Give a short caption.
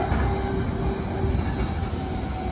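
Tacoma Link light rail car running past, with a whine that glides slowly in pitch over a steady rumble.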